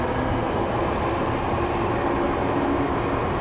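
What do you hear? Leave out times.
Tokyo Metro 03 series chopper-control motor car running, heard on board: a steady rumble of wheels and traction equipment.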